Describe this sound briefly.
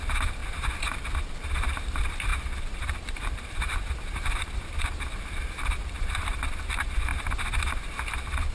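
Mountain bike climbing a loose gravel track, heard from a bike- or helmet-mounted action camera. A steady low wind rumble on the microphone runs under irregular crunches and clicks of the tyres over stones.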